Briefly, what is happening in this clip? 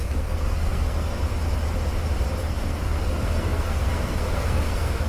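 Steady low rumble and road noise of a GSRTC luxury bus under way, with no change in pace.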